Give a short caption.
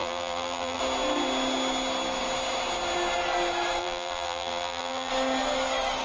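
Plunge router with a 3/8-inch bit running steadily while cutting a mortise in walnut, a constant motor whine over the cutting noise.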